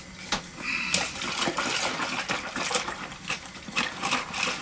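Liquid sloshing and splashing, with fine crackles, over a steady low hum.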